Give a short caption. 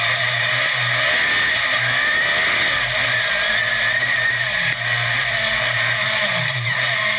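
Autocross race car engine running hard at high revs, heard from the bonnet.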